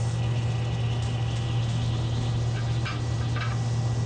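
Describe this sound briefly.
Ozone generator humming steadily as ozonated oxygen bubbles through liquid ammonia, with a soft hiss of gas.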